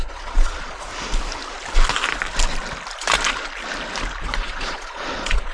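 Hikers walking up a trail: irregular footsteps and brushing about every half second to second over a steady hiss.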